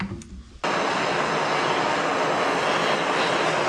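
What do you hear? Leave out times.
A couple of light metal clanks.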